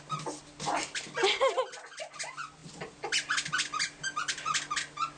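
Newspaper crackling and rustling as a puppy plays on it and tears at it, in many quick crackles. A brief puppy whine comes about one and a half seconds in.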